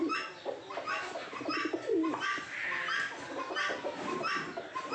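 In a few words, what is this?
pigeon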